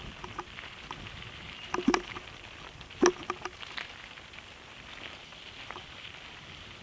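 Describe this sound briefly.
Mountain bike rolling fast down a gravel road: a steady crunch and hiss of tyres on loose gravel, broken by a few sharp rattling knocks from the bike as it jolts over bumps.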